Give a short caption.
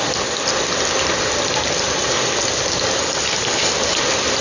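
Flour-coated chicken thighs deep-frying in hot oil in an aluminium pot: a steady, dense sizzle and crackle.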